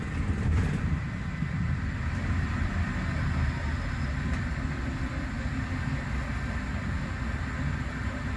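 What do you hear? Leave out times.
Mercedes-Benz OM936LA six-cylinder diesel of an O500U city bus, with a Voith DIWA.6 automatic gearbox, heard from inside the cabin as the bus drives along.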